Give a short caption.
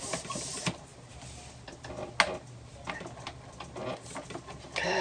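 Rubber stamp being inked against an ink pad.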